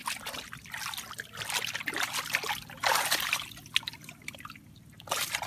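Hands splashing and sloshing through shallow muddy water while groping for fish, in irregular bursts, the strongest about three seconds in.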